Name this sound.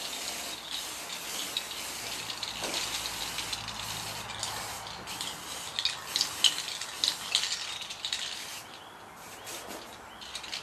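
spray can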